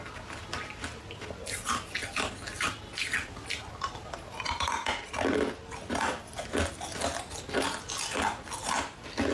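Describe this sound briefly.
Hard ice cubes being bitten and chewed.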